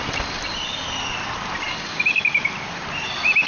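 Bald eagle calling: short trains of quick, high chirping notes that fall slightly in pitch. One train comes about two seconds in and a louder one near the end.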